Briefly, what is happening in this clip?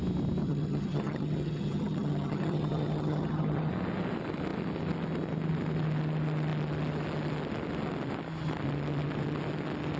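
Quadcopter's electric motors and propellers running, heard from the GoPro carried on the craft, with strong wind rushing over the microphone.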